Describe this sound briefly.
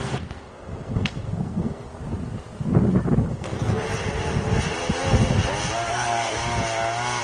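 Petrol chainsaw running at high revs and cutting wood in the treetop, its engine note wavering as the chain bites.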